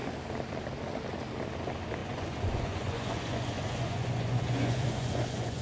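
Steady rushing track noise from a field of harness horses and their sulkies going by on the racetrack, growing a little louder past halfway as the horses come close.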